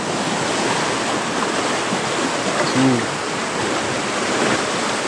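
Fast-flowing muddy floodwater rushing and churning in a swollen stream: a steady, even rush of water.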